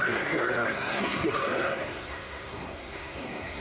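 Indistinct voices and background chatter, with a brief louder sound just after the start and a quieter, even background through the rest.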